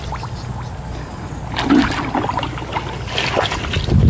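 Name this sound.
water splashing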